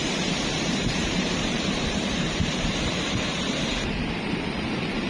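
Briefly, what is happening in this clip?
Steady wash of wind and distant sea surf.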